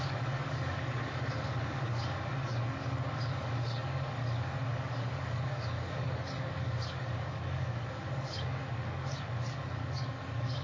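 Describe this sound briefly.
Diesel-electric locomotives of a loaded iron-ore train running with a steady low drone that slowly fades as the train draws away.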